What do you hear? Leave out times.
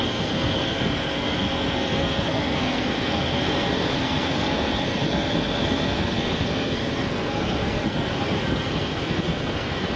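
Motorcycle riding steadily along a road: a continuous rush of wind and road noise on the microphone, with the engine's faint hum slowly drifting in pitch underneath.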